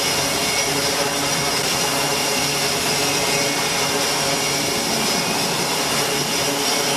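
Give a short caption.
Twin Allison T56 turboprop engines of an E-2 Hawkeye running at high power, a steady propeller drone with several steady tones.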